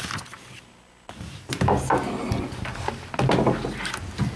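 Scattered knocks, thuds and rustling of people settling at a council desk: chairs shifted and papers and objects handled close to the desk microphones. The sound drops out briefly about a second in.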